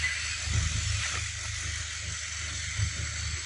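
Outdoor forest ambience: a steady high hiss with an uneven low rumble of wind buffeting the microphone.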